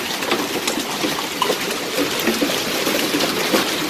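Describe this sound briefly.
Hailstorm of rain and quarter-sized hail pelting the yard and street: a steady hiss dotted with many sharp ticks of stones striking.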